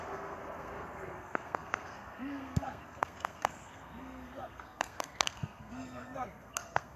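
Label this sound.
football kick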